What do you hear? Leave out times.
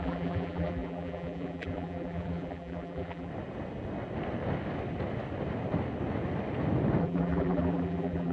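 Wind blowing across the microphone: a continuous rushing noise that swells and eases in gusts.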